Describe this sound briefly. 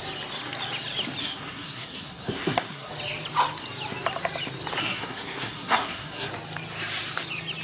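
Yellow ducklings peeping: many short, high calls over light splashing and paddling in a tub of water.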